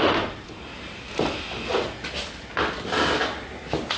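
Handling noise: a few sharp knocks or taps, the first and loudest just after the start and others about a second and a half and nearly three seconds in, with soft rustling between them.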